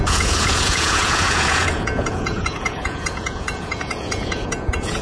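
Dry rice poured from a cup into a cooking pot: a hissing rush of grains for about a second and a half, then a light, quick ticking of the last grains.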